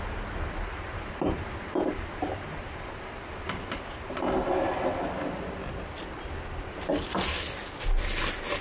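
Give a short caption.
Ceramic teapot-shaped wax warmer handled on a table.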